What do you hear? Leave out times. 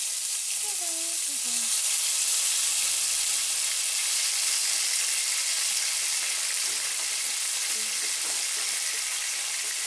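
Minced jarred garlic frying in hot vegetable oil in a nonstick skillet, a steady loud sizzle that starts as the garlic hits the oil; it is being browned lightly.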